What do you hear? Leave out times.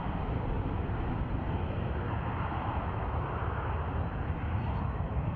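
Regional jet's twin rear-mounted turbofan engines whining at low thrust.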